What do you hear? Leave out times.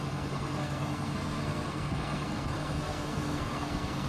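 ISEKI combine harvester's engine running steadily at working speed.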